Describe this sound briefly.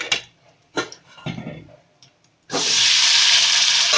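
A spoon clinks and scrapes in a pan of oil.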